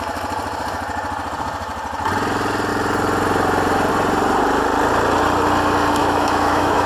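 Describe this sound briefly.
A 2018 Yamaha Kodiak 450 ATV's single-cylinder engine running as the quad is ridden along a gravel track.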